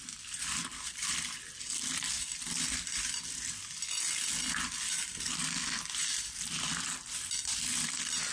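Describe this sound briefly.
Clear slime packed with plastic beads, sequins and charms, kneaded and pressed by hands in a glass bowl. The pieces make a dense run of small clicks and crinkles, coming in repeated pulses with each press.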